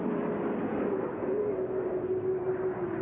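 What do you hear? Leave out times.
Four single-engine F-16 Fighting Falcon jets flying over in formation, their engine noise growing steadily duller as they pass and move away. A faint whine in it drops slightly in pitch.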